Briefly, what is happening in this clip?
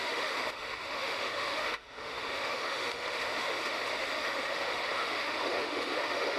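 Rain falling steadily, an even hiss, with several sudden brief drops in level.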